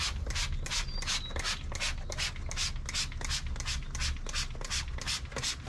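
Hand trigger spray bottle pumped rapidly, about four quick hisses a second, misting hot peanut oil onto the inside of an offset smoker's cook chamber to season it.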